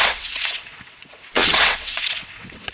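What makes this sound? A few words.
rifle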